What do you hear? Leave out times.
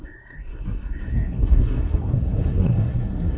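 Wind buffeting a GoPro microphone in gusts while a hiker walks on a moorland path, footsteps thudding regularly.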